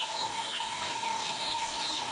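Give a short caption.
Many birds calling at once: quick high chirps and trills, thickest in a few loud flurries, over a fainter wavering lower call.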